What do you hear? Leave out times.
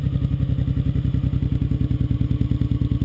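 Suzuki Boulevard M109R's big V-twin engine running at low speed.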